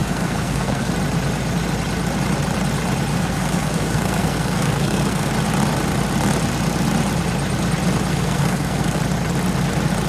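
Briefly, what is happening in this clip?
A field of racing go-karts' small engines idling together, a steady running drone with no revving.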